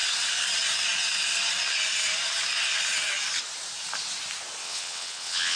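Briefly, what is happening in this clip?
Skirt steak sizzling in cast iron skillets over an open log fire.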